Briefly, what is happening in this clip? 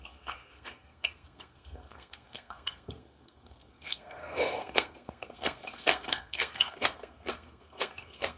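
Close-miked eating: chewing and crunching of kimchi and instant ramen noodles, with many small wet clicks.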